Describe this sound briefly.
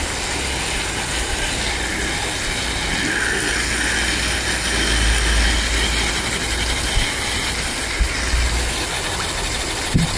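Water jet from a hose nozzle hissing steadily as it flushes out an old French drain pipe. A few faint knocks.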